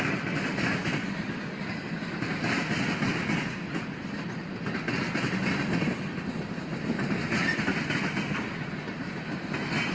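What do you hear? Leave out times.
Freight train of coal hopper cars rolling past on steel wheels.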